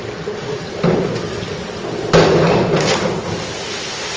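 A diver's springboard thuds about a second in, then the body hits the pool with a loud splash, the sharpest and loudest sound, followed by spray falling back into the water, all echoing in the pool hall.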